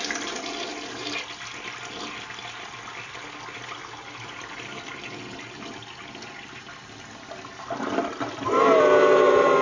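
Toilet flushing, water rushing and swirling through a bowl full of soggy tortilla chips. Near the end comes a louder rush with a whistling tone that falls slightly.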